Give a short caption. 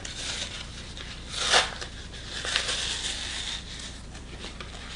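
Thin plastic film being peeled by hand off the paper of a laminated pouch.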